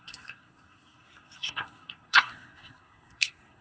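Sheets of paper being handled and shuffled: a few short rustles and crinkles scattered through, the loudest a little past halfway.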